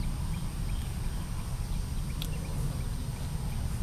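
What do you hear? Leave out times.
Small birds chirping in short calls over a steady low rumble.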